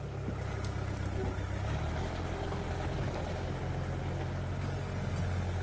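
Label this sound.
backhoe loader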